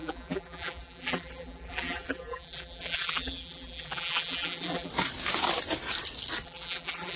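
Hands taking the lid and a foil-covered inner cover off a wooden beehive box: scattered knocks, scrapes and crinkling throughout, over a steady high chirring of insects.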